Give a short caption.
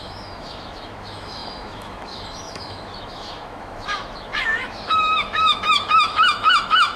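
Herring gull chicks peeping with thin, falling whistles over and over.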